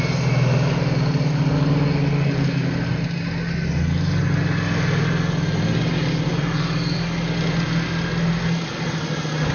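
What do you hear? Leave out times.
Toyota truck's engine revving up and down as it spins on an icy lot, over a steady engine drone.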